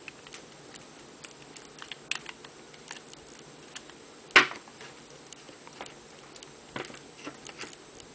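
Small clicks and taps of fingers turning the thumb screws and handling a Corsair Dominator memory fan unit, with one sharper click about halfway through.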